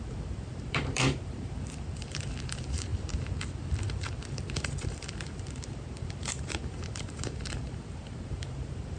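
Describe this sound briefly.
Plastic piping bag crinkling and crackling in irregular clusters of small clicks as it is squeezed and foam beads in glue are pushed out into a glass dish.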